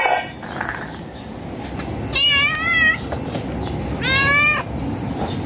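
Domestic cat meowing twice, two wavering calls about a second and a half apart, asking for food as it is about to be fed. A few light knocks near the end as a plastic food tub is set down on concrete.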